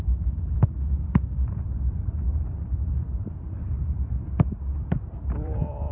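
Wind rumbling on the microphone outdoors, with four short sharp knocks: two about half a second in, two near the end.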